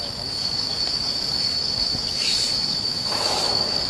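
Steady, unbroken high-pitched drone of insects, with a soft rustle of hammock cord being handled a little after three seconds in.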